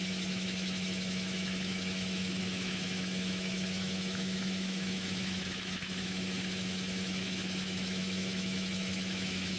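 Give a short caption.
AutoGyro MTOsport gyroplane in cruise flight: its pusher engine and propeller drone steadily at one even pitch, with a constant rush of wind across the open cockpit.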